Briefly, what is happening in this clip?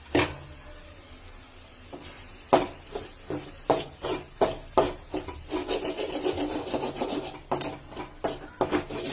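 Metal spatula stirring a thick bitter gourd mixture in an aluminium kadai.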